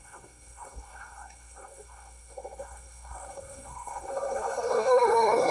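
Mantled howler monkeys calling in the treetops: short scattered calls at first, then about four seconds in a loud, deep howling swells up and carries on.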